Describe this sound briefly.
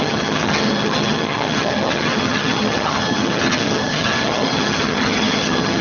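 Biscuit packaging line with a KT 350 horizontal flow-wrap machine running steadily: a constant mechanical din with two steady high whines and a low hum, broken by irregular clicks and clatter.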